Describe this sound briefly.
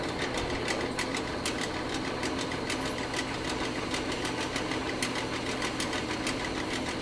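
Drill press running steadily as a number 7 twist bit cuts into steel tubing, drilling tap holes for 1/4-20 bolts. A few short sharp clicks stand out.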